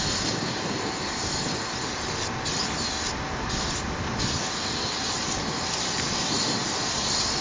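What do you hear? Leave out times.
Aerosol spray-paint can hissing in long bursts, cutting off and starting again several times as lines are sprayed, over a steady background rumble.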